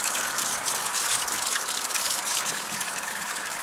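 Water running steadily from the metal spout of a stone wall fountain and splashing over hands being washed under it.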